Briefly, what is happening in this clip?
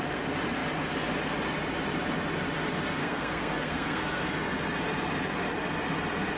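Potato fries deep-frying in a large well fryer of hot oil: a steady, dense sizzle and bubbling.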